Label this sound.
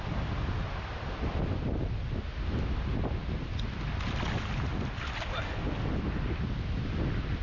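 wind noise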